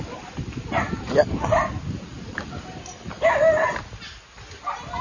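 A dog barking a few times in short bursts, over the shuffle of footsteps on a dirt path.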